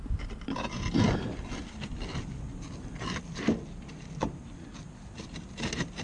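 Roof tiles scraping and rubbing under a gloved hand, with scattered small clicks and two sharp knocks a little under a second apart near the middle.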